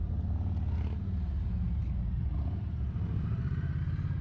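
Motorcycle engine running at low speed, a steady low rumble.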